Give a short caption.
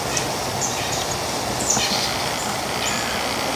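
Wild turkeys feeding.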